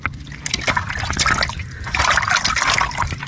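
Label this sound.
water splashing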